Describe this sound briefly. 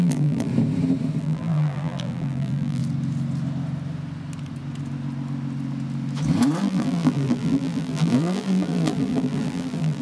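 2004 Dodge Intrepid's 3.5 L High Output V6 through a Magnaflow transverse muffler and dual stainless tailpipes.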